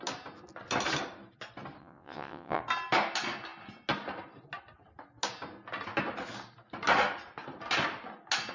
Weapons/Tools Taken off Rack
Sounds of weapons and tools layered to suggest several people gathering tools or weapons off a rack, or some kind of industrial activity.
hoe, Medieval, polearms, spear, Sword, Swords, tools